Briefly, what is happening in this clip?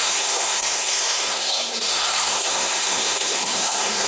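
Cordless drill with a spade bit boring through a wooden dowel.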